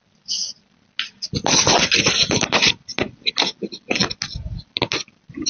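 Cloth rustling and scratching as a dupatta is handled and draped: a dense stretch of scratching about one and a half seconds in, then scattered sharp scratches and clicks.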